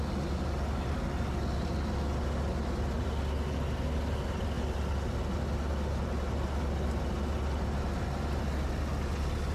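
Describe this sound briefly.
Massey Ferguson 86 combine harvester running steadily while cutting wheat: a constant, loud, low engine drone with machinery noise that does not change.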